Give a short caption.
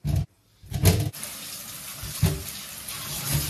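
Onions frying in a stainless steel pot, stirred with a spatula.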